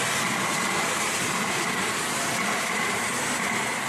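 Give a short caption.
N700S Shinkansen train accelerating away from a standstill, its electric traction motors and inverters giving a whine that climbs in pitch over the rumble of wheels on rail.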